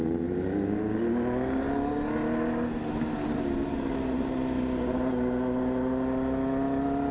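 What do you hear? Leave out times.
Kawasaki Z900's inline-four engine through an aftermarket Arrow full-system exhaust at low speed.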